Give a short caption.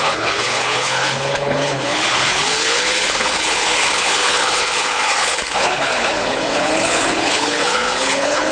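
Competition drift cars at full throttle: engine pitch rising and falling again and again, over the steady noise of tires squealing and sliding.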